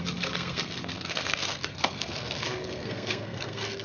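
Black plastic courier mailer bag being handled, crinkled and torn open by hand: a dense, irregular run of crackles and rustles.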